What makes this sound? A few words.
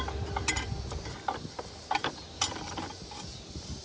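hand tools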